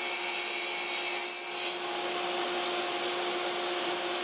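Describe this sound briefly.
Sliding table saw running at speed with a steady hum over a constant hiss, as a small wood block is fed through the spinning blade on the sliding carriage.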